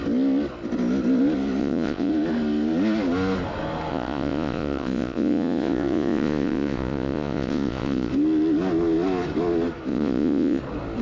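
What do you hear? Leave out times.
Yamaha YZ250X two-stroke single-cylinder dirt bike engine under way on the throttle, its note rising and falling again and again as it revs up and eases off, with a few brief dips in level.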